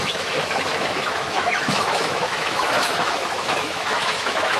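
Motor-driven arrastra mill running, its drag stones grinding and scraping over the stone-paved floor of the pit. There is a steady clatter with irregular clanks from the chained steel drag arm.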